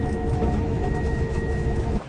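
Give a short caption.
Merlo telehandler engine running steadily, heard loud from inside the cab as it drives across the field.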